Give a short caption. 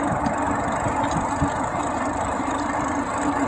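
Bicycle tyres rolling over a wet paved path littered with pine needles: a steady rolling hum with a few light ticks and rattles from the bike.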